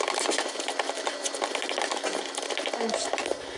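Silicone spatula scraping and tapping against a glass mixing bowl as flour is stirred into wet carrot batter: a quick, irregular run of light clicks and scrapes that stops about three and a half seconds in.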